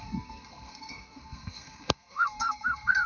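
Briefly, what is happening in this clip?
Bells on a herd of goats ringing steadily.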